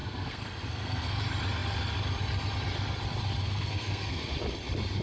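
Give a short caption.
Diesel locomotives of a freight train working upgrade: a steady low engine drone that swells and eases in slow waves, with a light hiss over it.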